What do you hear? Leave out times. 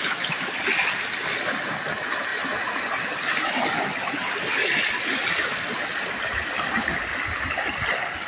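Water splashing and trickling in small, uneven surges, with a few short low rumbles.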